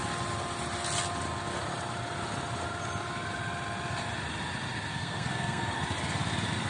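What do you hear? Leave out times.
Several small motorcycle engines idling together in a queue of traffic, a steady running sound.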